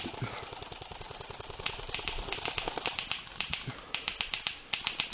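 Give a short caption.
Airsoft guns firing in rapid automatic bursts, a fast clatter of sharp clicks, several bursts one after another.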